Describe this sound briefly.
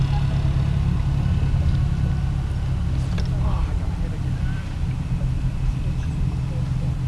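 Boat motor running steadily: a low, even hum.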